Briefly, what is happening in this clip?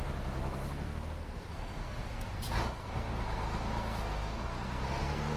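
Scania 112's turbocharged diesel engine pulling hard as the truck accelerates through the gears.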